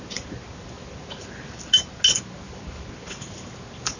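Paintbrush knocked against a glass water jar while being rinsed: a faint tick, then two sharp clinks with a short ring about two seconds in.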